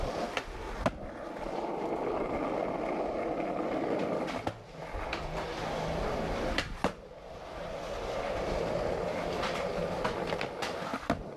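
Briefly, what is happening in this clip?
Skateboard wheels rolling on a concrete sidewalk.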